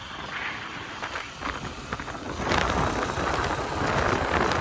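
Wind buffeting the microphone over the low rumble of a moving vehicle, growing louder about halfway through.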